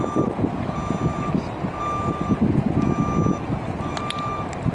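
Vehicle backup alarm beeping steadily, about one half-second beep each second, over low background noise; a sharp click about four seconds in.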